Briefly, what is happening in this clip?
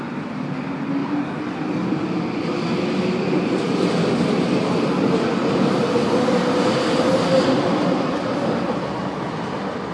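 SkyTrain train at the elevated station, its motor whine rising slowly in pitch as it accelerates.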